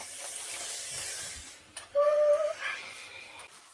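Rustling of a nylon bag and its plastic packaging being handled, then about two seconds in a short hummed note from a woman's voice, rising slightly at its end, followed by more soft rustling.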